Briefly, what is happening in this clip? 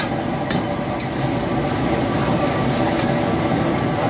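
Busy restaurant kitchen background: a steady low rumble.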